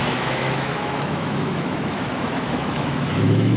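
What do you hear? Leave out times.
Road traffic on a city street.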